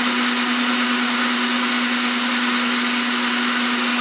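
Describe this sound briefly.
Kitchen blender motor running on a load of vegetable oil and liquid and powdered detergent, whipping them into a creamy emulsion.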